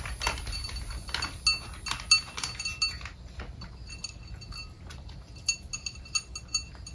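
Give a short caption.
Cat eating from its food dish: faint, quick, irregular small clinks and ticks against the dish.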